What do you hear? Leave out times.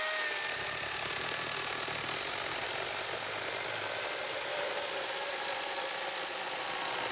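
Husqvarna Power Axe 350i battery chainsaw in boost mode, its motor whining up to speed and sawing through a dry log.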